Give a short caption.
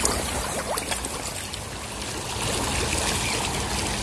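Crowded hybrid magur catfish churning and splashing at a pond's surface: a steady wash of moving water speckled with many small splashes, easing briefly late on.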